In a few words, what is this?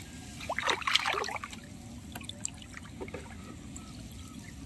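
water trickle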